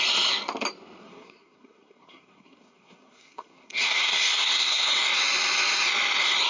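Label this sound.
heat gun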